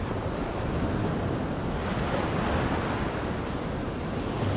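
Gulf surf washing around a wader standing in the water, swelling as each wave passes, with wind buffeting the microphone.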